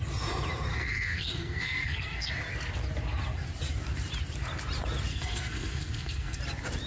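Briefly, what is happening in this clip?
Birds calling outdoors.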